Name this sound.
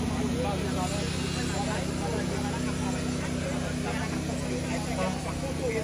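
engine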